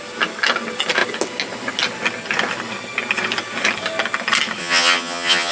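A toy train engine moved by hand along toy railway track: irregular clicks, taps and rattles of its wheels and of handling, the sharpest a little past the middle.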